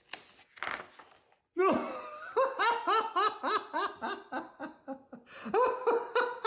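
A person's voice laughing aloud in two bouts of rapid "ha-ha" syllables, acting out the book's printed "Ha! Ha! Ha!" and "Hee! Hee!" laughter in a read-aloud. The first bout starts about one and a half seconds in, and the second follows after a short break.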